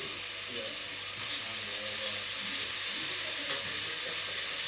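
Beef steak sizzling steadily in a hot frying pan.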